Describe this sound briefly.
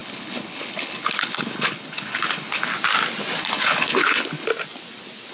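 A cat crunching dry cat treats.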